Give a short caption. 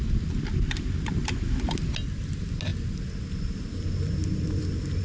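A metal spoon clicking and scraping against a metal mess tin and a hot sandwich pan as chijimi batter is scooped out and pressed into shape: a scattering of light metallic clicks.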